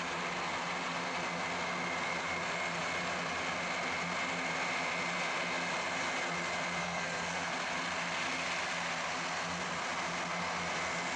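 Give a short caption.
Airbus A400M's four Europrop TP400-D6 turboprop engines running at taxi power, a steady propeller drone with a deep hum and a high whine held throughout.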